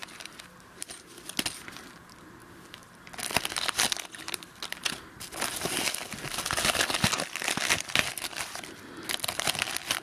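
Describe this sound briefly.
A paper shipping mailer and small clear plastic bags crinkling and rustling as they are handled. The crackle comes in irregular bursts.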